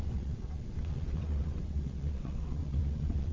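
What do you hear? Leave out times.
Low steady room hum with a few faint taps and scratches of a marker writing on a glass lightboard.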